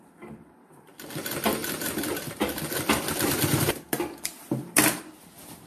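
Sewing machine stitching a seam in a fast run of about three seconds, then a few separate clicks and one more short burst of stitching about five seconds in, as the seam is finished.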